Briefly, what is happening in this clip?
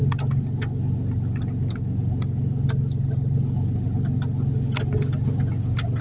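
Car cabin sound while driving slowly: a steady low engine and road hum.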